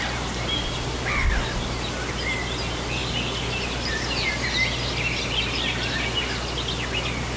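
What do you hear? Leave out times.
Forest ambience with small birds singing, many short chirps and trills scattered throughout over a faint steady background hiss.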